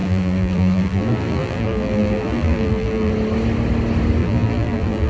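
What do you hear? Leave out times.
Jet ski engine running at speed, its note rising and falling again and again with the throttle and the chop, over the rush of water spray.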